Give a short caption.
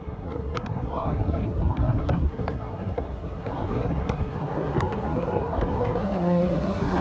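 Motorcycles riding at speed under heavy wind buffeting on the microphone.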